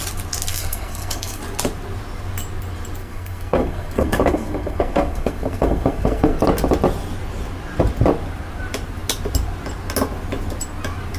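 Hand screwdriver turning small screws into a quadcopter frame: scattered light clicks, taps and scrapes of the tool and screws, busiest from about four to eight seconds in.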